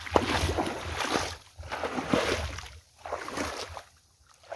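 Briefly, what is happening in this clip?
Legs wading through shallow water, a sloshing swish with each stride, about six strides with short lulls between.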